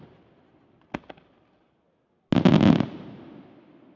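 Aerial firework shells bursting: two sharp bangs about a second in, then a rapid run of loud bangs lasting about half a second, each dying away in a long echo.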